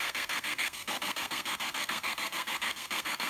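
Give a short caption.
Spirit box sweeping through radio stations.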